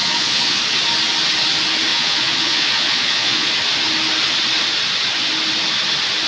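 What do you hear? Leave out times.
A TransPennine Express Class 397 electric multiple unit running into the platform and slowing.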